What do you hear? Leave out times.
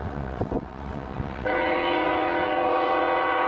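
BNSF freight locomotive horn blowing the long-long-short-long pattern.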